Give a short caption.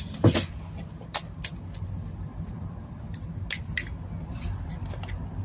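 White plastic plant labels being handled.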